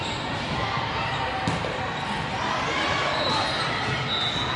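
Volleyball being struck and bouncing in a gym hall, several sharp thuds over a steady murmur of spectators talking.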